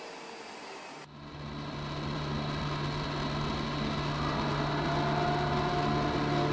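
Twin jet engines of fighter aircraft running, a steady drone with a low hum that grows gradually louder, as if spooling up for take-off. The sound changes abruptly about a second in.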